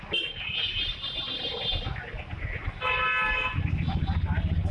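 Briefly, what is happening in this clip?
Street traffic beside a walking crowd with voices.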